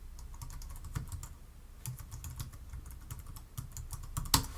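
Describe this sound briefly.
Typing on a computer keyboard: an irregular run of quick keystrokes.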